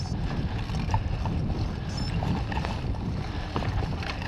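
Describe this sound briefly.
Moots Mooto-X RSL mountain bike descending a dirt singletrack: wind buffeting the helmet or chest camera's microphone, tyres rolling over dirt and leaves, and the bike rattling and clicking over bumps.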